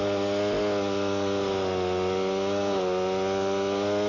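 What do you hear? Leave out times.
Alpine Magnum portable stump grinder's engine running at high speed under load while its trenching cutter digs a shallow trench through turf and soil.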